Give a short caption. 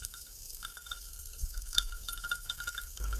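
Liquid pouring in a thin stream into a glass of ice, splashing and trickling.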